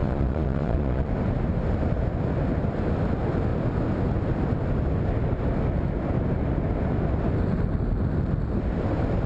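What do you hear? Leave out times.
Steady wind noise rushing over the microphone of a skydiver's body-worn camera during a parachute descent, a constant low rumble without any change or break.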